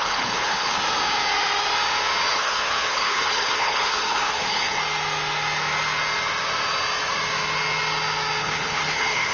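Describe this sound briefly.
Electric rotary polisher running at about 2,500 RPM with a twisted-wool mop, buffing compound into a hard gelcoat composite panel under light pressure.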